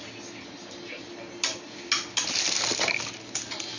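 A gimbal's clear plastic packaging tray being handled: a few sharp plastic clicks and taps, with a crinkling rustle about halfway through, over a steady low hum.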